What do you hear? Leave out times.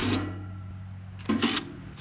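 Cordless impact driver running in short bursts as it backs bolts out of a sheet-metal panel on an excavator.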